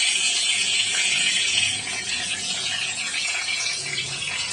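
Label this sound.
frying oil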